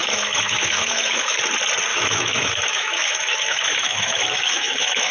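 Water from a hose pouring into the plastic tub of a top-loading washing machine, a steady gushing splash as the tub fills.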